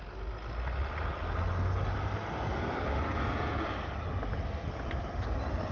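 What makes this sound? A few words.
diesel engine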